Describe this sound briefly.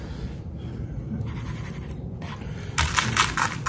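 Dry spice rub sprinkled by hand onto racks of raw baby back ribs on butcher paper.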